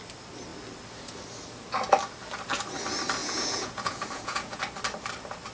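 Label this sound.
screwdriver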